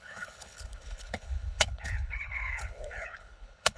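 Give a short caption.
A hand knife chopping cassava tubers off the root stump: many single sharp chops at irregular intervals, with the scrape and rustle of roots and dry soil being pulled apart.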